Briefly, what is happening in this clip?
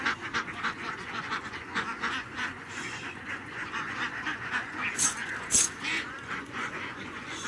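A large, tightly packed flock of laying ducks quacking continuously as it is driven up a loading ramp.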